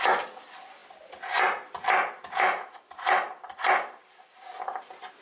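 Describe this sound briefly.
Kitchen work on a wooden surface.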